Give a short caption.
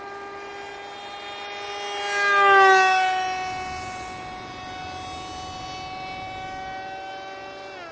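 Whine of a foam-board RC plane's brushless electric motor and propeller in flight.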